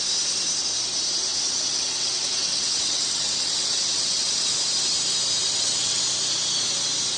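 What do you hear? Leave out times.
Walk-behind concrete floor saw wet-cutting a concrete slab: a loud, steady high screech from the blade grinding through the concrete over the saw motor's low drone. The screech dips slightly in pitch a couple of times and recovers.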